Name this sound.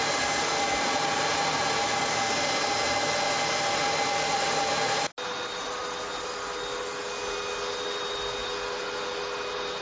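mining rig fan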